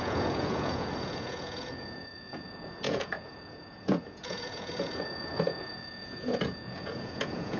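A telephone ringing: one ring of about two seconds, then a second, shorter ring that is cut off, with a few scattered knocks and thuds between and after the rings over a steady background hiss.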